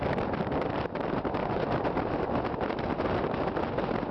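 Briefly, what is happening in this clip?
Loud, steady wind rushing over the microphone of a camera moving along a road, mixed with vehicle and road noise.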